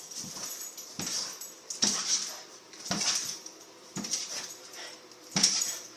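French bulldog excitedly going after a laser dot on a kitchen cabinet, making short dog noises and thumps about once a second.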